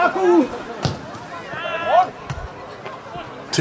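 Players shouting across a grass football pitch, with two sharp thuds of a football being kicked, one about a second in and one near the end.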